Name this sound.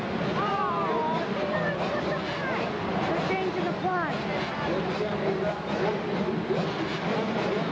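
motocross bike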